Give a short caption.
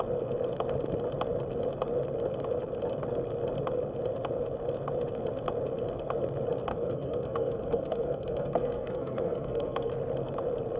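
Riding noise picked up by a bike-mounted camera rolling on a paved path: a steady rumble of tyres and wind.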